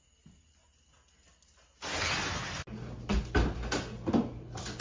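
A loud noisy crash lasting under a second, about two seconds in. Then a cat jumps at a wooden front door and hangs on its handle, giving repeated irregular thumps and rattles.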